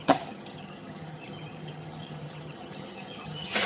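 Jumper splashing into a backyard swimming pool near the end, the water rushing up loudly. A single sharp knock comes shortly after the start, over a faint outdoor background.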